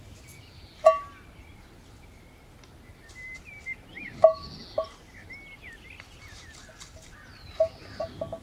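Freshly pulled radishes knocking into an enamel metal bowl, each knock ringing briefly: one about a second in, two near the middle, and four quick ones near the end. Birds chirp faintly behind.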